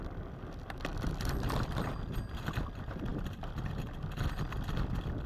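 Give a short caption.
Bicycle riding with a steady rush of tyre and wind noise on asphalt.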